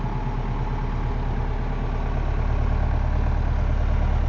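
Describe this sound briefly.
Zetor 7011 tractor's four-cylinder diesel engine running steadily.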